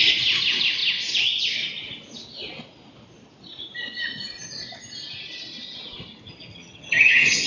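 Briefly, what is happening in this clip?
Small birds chirping and twittering in quick, overlapping calls.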